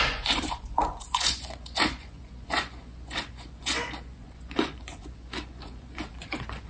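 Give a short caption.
A person biting into and chewing raw lettuce leaves close to the microphone.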